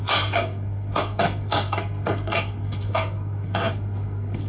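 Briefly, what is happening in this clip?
Kitchen knife dicing red chillies on a plastic cutting board.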